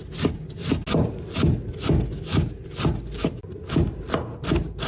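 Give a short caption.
Chinese cleaver mincing carrot on a wooden cutting board.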